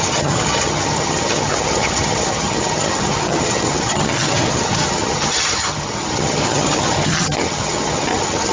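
Kitchen handling noises: a few scattered knocks and clicks, a short hiss about halfway through and a low thump near the end, as a mayonnaise jar is fetched and handled.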